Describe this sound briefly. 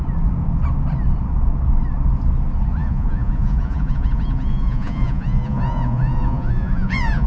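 A flock of laughing gulls calling.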